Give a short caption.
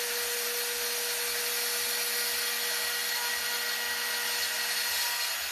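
CNC router running steadily, its spindle giving a constant whirring noise.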